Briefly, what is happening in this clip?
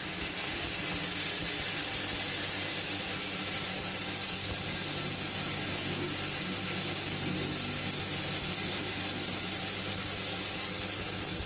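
Maize crushing machine running steadily on its motor: a constant low hum under a loud, even hiss.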